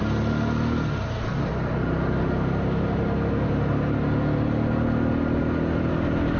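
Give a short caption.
Engine of a homemade off-road tricycle ATV running while driven.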